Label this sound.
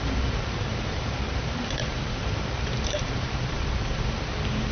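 paper handling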